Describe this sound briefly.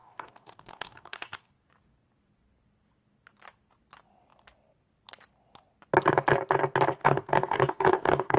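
Plastic marker caps worn on the fingertips as fake nails, tapping and clicking rapidly on a tabletop in bursts.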